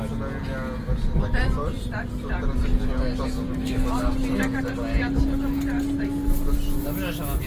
Railway Station, Katowice, Poland - (56) Buying train ticket
Buying train ticket at the Railway Station in Katowice.
binaural recording with Soundman OKM + Zoom H2n
sound posted by Katarzyna Trzeciak